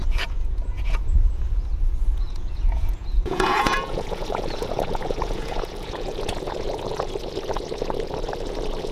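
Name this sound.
boiling curry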